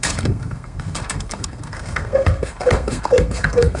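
Hand pump of a garden pressure sprayer being worked to build pressure before watering, a short squeak on each stroke about twice a second from about halfway in, with clicks and rustling from handling.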